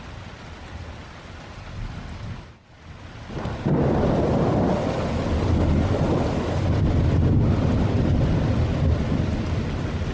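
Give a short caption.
A steady hiss.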